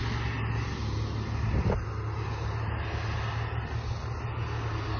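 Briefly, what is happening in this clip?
Diesel engine of a Challenger tracked tractor running steadily under load as it tows an air seeder through soft ground.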